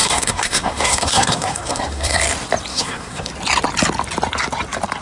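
A dog rooting among leafy plants and soil, biting and mouthing a white root vegetable: irregular rustling with many sharp crunching clicks.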